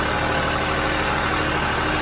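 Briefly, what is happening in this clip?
John Deere utility tractor's diesel engine running steadily as the tractor drives through tall grass, a constant drone with a few steady higher tones over it.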